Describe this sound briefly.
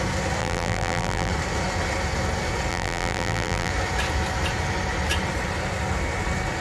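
Electric countertop blender switched on and running steadily, a constant motor whine with the jug's contents churning.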